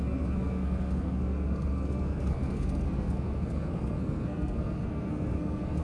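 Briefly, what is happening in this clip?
Car driving in traffic: a steady low rumble of engine and tyre noise.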